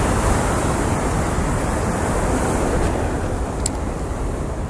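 Wind buffeting the microphone with a low rumble over a steady hiss, and one short sharp click about four seconds in.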